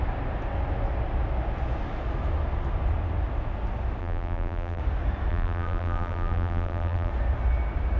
berlin, littenstr. - diffuse sound field in courtyard 2011
backyard revisited together with Peter Cusack. this is one of my seasonal favourite places. have to go there in spring too.
(tech note: SD702, rode nt1a AB 60cm, mics pointing to the buildings)